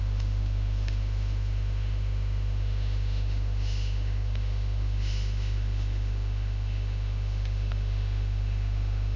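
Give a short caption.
Steady electrical mains hum: a low buzz with a ladder of overtones, unchanging throughout, with a few faint brief hissy noises over it.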